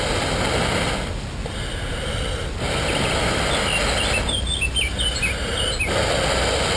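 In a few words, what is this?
blowing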